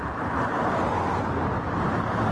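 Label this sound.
diesel locomotive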